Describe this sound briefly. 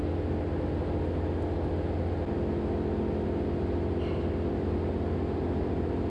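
A large electric cooling fan running with a steady hum and drone, with a few faint clicks from the milking equipment.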